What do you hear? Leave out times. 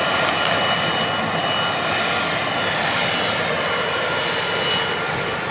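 Steady whine of a passing Cheng Kung-class frigate's gas turbines and machinery at close range, carrying several high steady tones.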